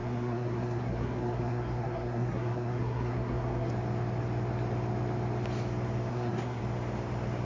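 Steady machine hum with a constant low note and a few fainter steady tones above it, unchanging throughout.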